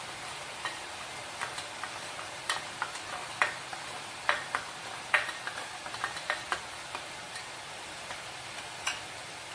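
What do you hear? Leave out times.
Besan batter dripping through a perforated steel ladle into hot oil and frying as boondi.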